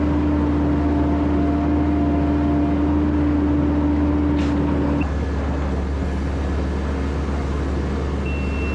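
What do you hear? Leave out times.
Kubota SVL90-2 compact track loader's diesel engine running steadily.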